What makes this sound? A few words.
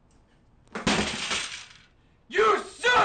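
yell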